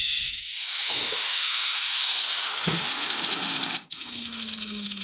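Angle grinder grinding steel, lifted off the work within the first second and then switched off, its motor spinning down with a steadily falling whine. About four seconds in the sound drops suddenly and a rougher rattle carries on as the disc winds down.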